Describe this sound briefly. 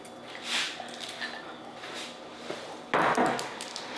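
Dungeness crab shell being cracked and pulled apart by hand, with shell pieces clicking and knocking against a plate.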